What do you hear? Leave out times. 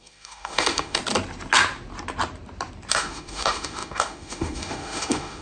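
Rigid clear plastic packaging of a phone case being handled and opened: a run of sharp clicks and crackles of plastic.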